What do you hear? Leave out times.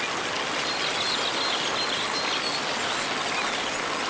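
Steady rush of running water from a stream or small waterfall. Birds chirp over it.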